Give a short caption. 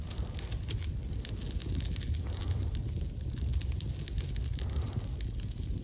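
Wood campfire burning and crackling: a steady low hiss with sharp pops scattered throughout, a handful of them louder.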